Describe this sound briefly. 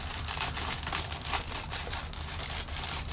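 Clear plastic plant sleeve crinkling and rustling as it is handled around a potted plant.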